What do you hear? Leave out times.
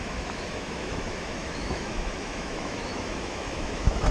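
Steady rush of creek water spilling over a small weir, the stream running high after rain.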